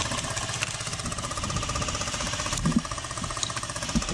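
Airsoft gun firing on full auto in one long sustained burst: a rapid, even rattle of shots with a steady whine underneath.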